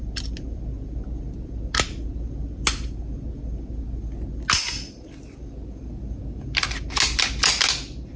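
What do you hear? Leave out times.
Sharp metallic clicks and clacks from an FN Browning Hi-Power pistol being reassembled and worked by hand.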